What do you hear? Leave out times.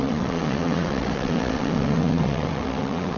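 Wind buffeting the microphone and choppy sea washing.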